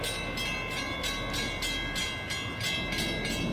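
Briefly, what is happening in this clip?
Grade-crossing warning bells ringing in a fast, even rhythm as a Metra diesel commuter train approaches.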